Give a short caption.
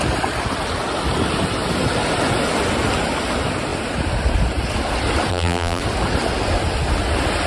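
Small sea waves lapping and washing up a shallow sandy shore and around rocks, a steady rushing wash. Wind buffets the microphone with uneven low rumbles.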